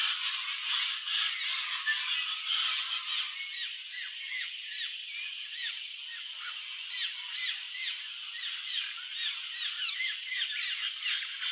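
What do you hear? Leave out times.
Red-rumped caciques calling: a dense, continuous stream of overlapping high chirps and quick up-and-down whistled notes.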